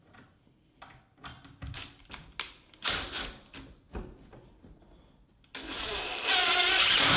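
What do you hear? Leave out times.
Scattered light clicks and taps of a metal door hinge and screw being handled.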